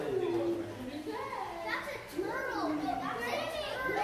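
Children's voices chattering and calling out, with several high, rising-and-falling calls in the second half.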